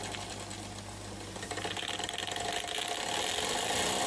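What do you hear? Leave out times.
Wilesco D45 toy steam engine running fast, with the hiss of escaping steam.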